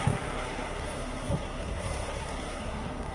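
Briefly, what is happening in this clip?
A truck engine idling with a steady rumble.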